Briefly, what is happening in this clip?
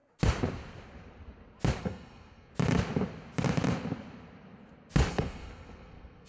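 Aerial firework shells bursting.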